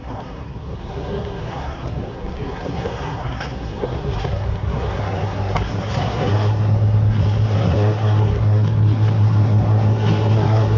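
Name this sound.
boat engine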